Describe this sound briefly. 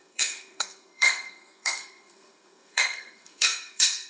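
A metal spoon knocking against the bowls as diced avocado is scraped out of a small ceramic bowl into a stainless-steel mixing bowl.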